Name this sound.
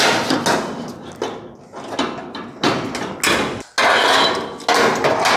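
sheet metal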